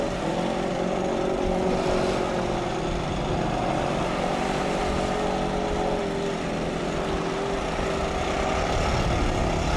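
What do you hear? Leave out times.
ATV engine running under way on a dirt trail.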